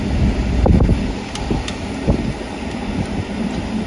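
Ford F-150 pickup rolling slowly along a bumpy back road: a steady low rumble of tyres and running gear with wind noise at the open window, and a couple of short knocks as it bumps, about a second in and again a little after two seconds.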